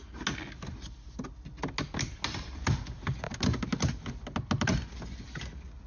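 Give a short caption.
Plastic dash trim clips on a 2015 Cadillac Escalade clicking and snapping as a plastic pry tool levers the trim panel loose: a series of sharp, uneven clicks.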